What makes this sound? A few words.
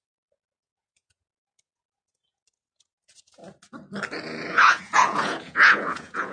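puppy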